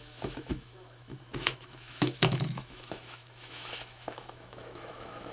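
Plastic shrink wrap being torn and peeled off a trading card box, crinkling, with a few sharp handling taps against the box; the loudest handling comes about two and a half seconds in. A steady low electrical hum sits underneath.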